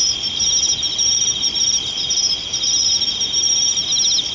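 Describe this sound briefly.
A dense chorus of insects trilling without a break, with two shrill bands of fast, even pulsing.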